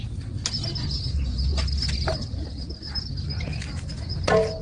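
A knife cutting up a raw chicken, with small cutting and scraping sounds, then one sharp chop through the meat onto a wooden chopping block about four and a half seconds in, followed by a brief metallic ring.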